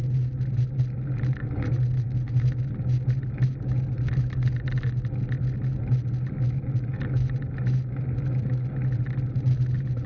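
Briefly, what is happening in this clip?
Motor vehicle driving at a steady speed: an even engine hum under road and wind noise.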